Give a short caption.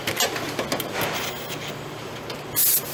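Car-plant production-line machinery.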